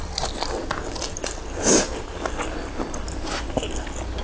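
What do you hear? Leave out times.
A person chewing and crunching mouthfuls of a spicy rice-noodle salad with shrimp, close to the microphone, with many small crunches and mouth clicks.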